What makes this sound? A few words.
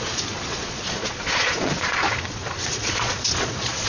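bag rustling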